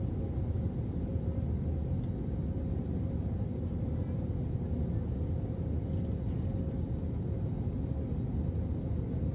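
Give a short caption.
Steady cabin noise of an Airbus A320neo on approach with flaps extended: a constant low rumble of engines and airflow heard from inside the cabin, with a faint steady hum over it.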